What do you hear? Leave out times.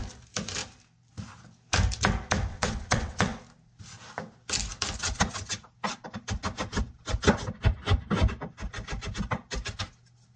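Knife chopping vegetables on a cutting board.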